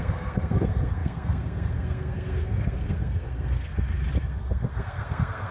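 Canadian Pacific freight train rolling past: a low rumble with scattered clicks and knocks from the wheels on the rails. About four and a half seconds in, the rumble gives way to a steadier hiss.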